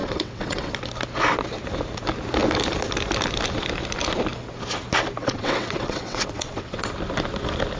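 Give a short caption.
Handling noise: irregular rustling and scraping with scattered sharp clicks, over a faint low hum.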